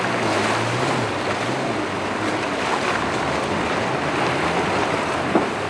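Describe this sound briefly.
Motor yacht engines running as the boats push through choppy waves, over steady wash, splashing and wind on the microphone.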